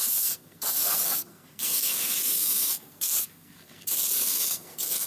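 Aerosol can of white lithium grease sprayed through its straw onto a ratchet chain binder's screw and gear, to free up the sticky binder. It comes in about six short hissing bursts with brief pauses between them.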